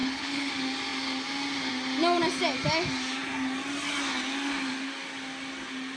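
Countertop blender running steadily with a constant motor whine, blending lemonade and mixed food items into a drink.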